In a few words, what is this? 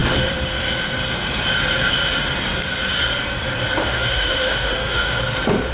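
squeal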